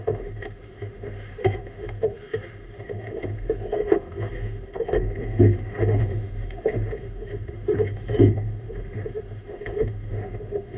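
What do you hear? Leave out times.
Choppy river water splashing and slapping against the hull of a small boat, in irregular strokes over a steady low rumble.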